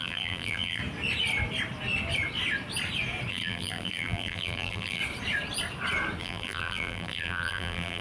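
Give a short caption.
Birds chirping: a long run of short, quickly repeated falling chirps, with a few lower buzzy calls among them.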